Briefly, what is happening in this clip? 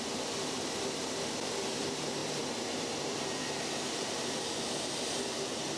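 CNC milling machine spindle running with an end mill cutting into an aluminium Lamborghini Gallardo V10 engine block, taking a small amount off the lower main-bearing area. A steady machine hum with a few held tones and no breaks.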